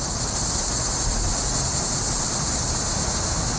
A four sided arched brick enclosure in a courtyard, facing North East.
Maryland, USA, 3 September 2019